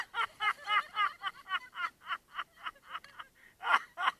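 Laughter: a fast, even run of high-pitched 'ha's, about five a second, with a few louder bursts near the end.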